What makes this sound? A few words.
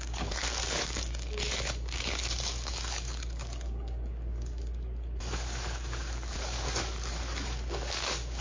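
plastic packaging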